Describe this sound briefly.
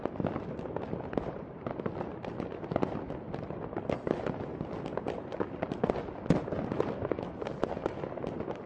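Fireworks display.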